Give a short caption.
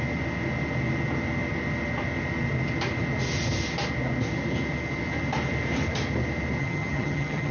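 Inside a moving MAZ 203T trolleybus: steady low running rumble with a constant high-pitched whine, broken by a few sharp clicks and knocks.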